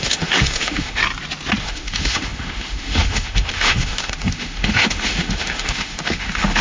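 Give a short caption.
Footsteps of several people walking along a hard passage floor, an irregular run of light steps and scuffs.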